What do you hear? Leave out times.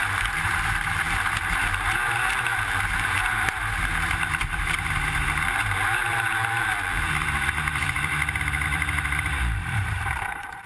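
Jett .90 two-stroke glow engine of an RC plane running close to the microphone, mostly at low revs with its pitch wavering up and down.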